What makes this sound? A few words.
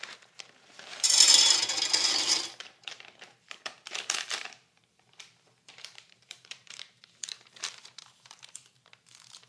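plastic packet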